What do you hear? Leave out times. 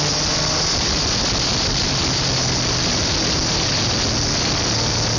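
Motorcycle engine running under way.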